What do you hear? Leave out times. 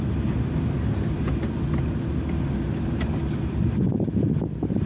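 Campervan driving slowly, heard from inside the cab as a steady low rumble of engine and road noise.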